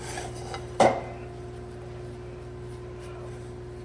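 Hands kneading a sugar-and-condensed-milk dough in a bowl: soft rubbing and pressing, then one sharp knock against the bowl about a second in. After that only a faint steady hum.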